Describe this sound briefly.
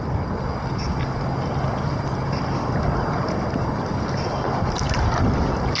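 Small waves lapping against a small fishing craft at water level, with wind buffeting the microphone.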